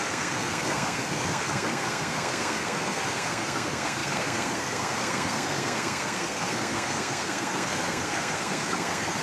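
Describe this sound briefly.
Fast, muddy river water rushing over rocks and small rapids: a steady, unbroken rush.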